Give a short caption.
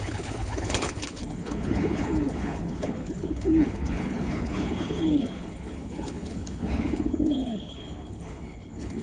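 Homing pigeons cooing over and over in short, low, gliding coos, the bow-coo of a cock pigeon bowing and turning round to court a hen.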